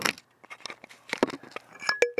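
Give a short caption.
Camera being handled and set down on gravel: irregular knocks, clicks and scraping of the camera against stones and grit.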